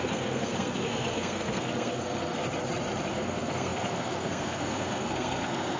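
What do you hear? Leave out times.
Tractor engine running steadily under load while a front-mounted vertical-conveyor wheat reaper works, its cutter bar and conveyor running as it cuts standing wheat.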